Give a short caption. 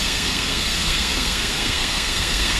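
Tunnel Falls, a tall waterfall on Eagle Creek, pouring in a steady, unbroken rush of falling water.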